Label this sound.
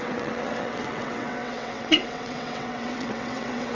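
excavator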